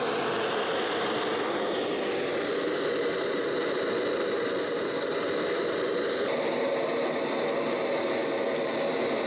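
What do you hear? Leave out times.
Propane torch burner firing steadily into a thermalite-block gas forge, a loud even rush of flame that heats an old file for annealing.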